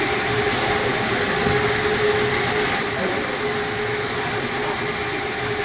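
Steady mechanical hum and rushing noise with a constant mid-pitched tone and a faint high whine, unchanging throughout.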